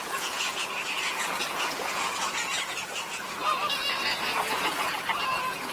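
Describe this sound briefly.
A flock of waterbirds calling: a dense chorus of goose-like honking.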